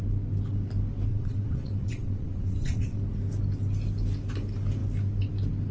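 Close mouth sounds of a person chewing food: small wet clicks and smacks at irregular intervals, over a steady low hum.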